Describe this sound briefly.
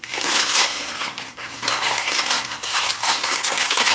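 Newspaper wrapping crinkling and rustling as it is pulled and crumpled off an object by hand, in irregular bursts with two brief lulls.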